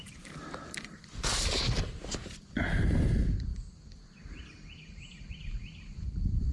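Rustling and bumps from a kayak angler handling his spinning rod and reel, loudest twice in the first half. In the second half, a series of faint high chirps repeats about three times a second.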